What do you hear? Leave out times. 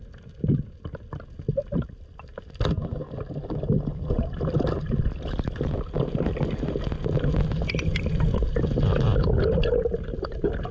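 Water sloshing and gurgling against a spearfisher's diving camera, a muffled, uneven wash. Irregular clicks and knocks sound throughout.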